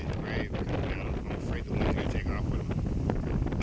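Strong, gusty wind buffeting the microphone with a heavy, continuous rumble.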